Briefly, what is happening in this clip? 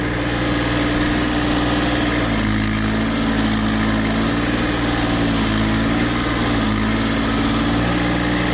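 Case 235 compact tractor's diesel engine running steadily under way through brush.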